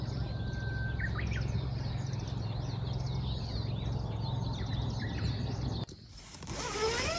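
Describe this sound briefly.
Birds chirping and calling, many short high notes, over a steady low hum.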